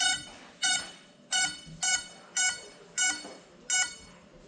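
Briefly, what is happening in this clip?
FPV quadcopter's onboard buzzer beeping.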